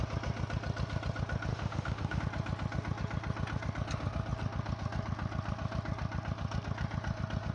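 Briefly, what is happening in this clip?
Kubota single-cylinder diesel engine of a two-wheel walking tractor running steadily under load with an even, rapid beat, pulling a plough through wet paddy mud.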